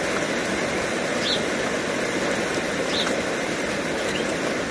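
Steady hiss of rain falling, with a few short, high chirps from a bird about every second and a half.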